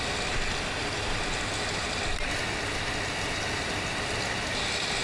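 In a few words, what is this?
ambient noise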